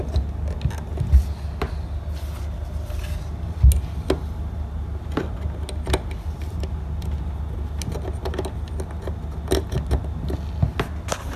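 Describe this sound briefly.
Scattered plastic clicks and knocks of a small USB charger being handled and pushed into a universal travel adapter at a wall socket.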